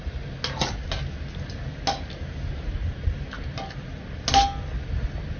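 Kitchen utensils and a pot clinking and knocking: five or six separate clinks, the loudest just before the end with a brief ring.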